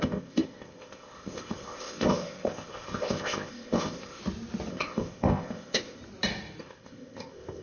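A metal spoon stirring dates into a thick chilli pickle paste in a metal pot, scraping and knocking against the pot, with the paste sizzling in oil. The loudest knock comes about two seconds in, and a run of sharper clicks follows a few seconds later.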